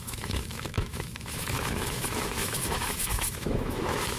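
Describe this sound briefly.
Hands crumbling and squeezing pressed gym chalk into loose powder: a continuous dry crunching and crackling, with frequent sharp snaps as chunks break apart.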